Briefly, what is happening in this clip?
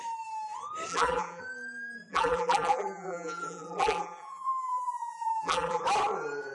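A dog howling and giving short barks in answer to a siren, which wails in slow sweeps, falling, rising and falling again.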